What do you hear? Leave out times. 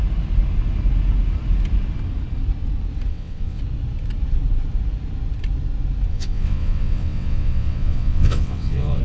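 Vehicle engine and road noise heard from inside the cab while driving, a steady low rumble with scattered rattles and clicks from the cabin.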